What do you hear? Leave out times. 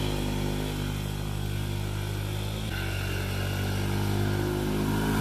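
Home-made buggy's 175cc Bajaj engine running as the buggy is driven.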